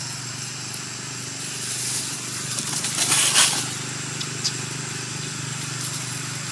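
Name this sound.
engine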